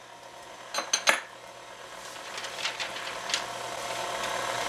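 KitchenAid Classic stand mixer running, its flat beater turning through flour and wet batter: a steady motor hum that grows louder from about two seconds in, after a few sharp clicks about a second in.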